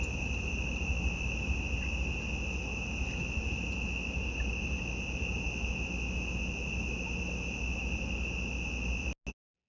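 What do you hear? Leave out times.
Crickets chirping in a steady, continuous high trill, broken off by two short silences.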